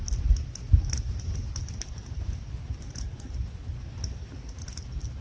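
Campfire crackling, with irregular sharp pops a few times a second over a low rumble.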